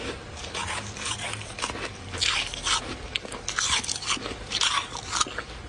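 Thick freezer frost crunching in a rapid run of short, crisp strokes, louder in the second half.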